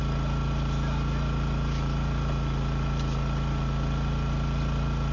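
An engine running steadily on a small boat: a constant low hum and rumble at an even level, with no change in speed.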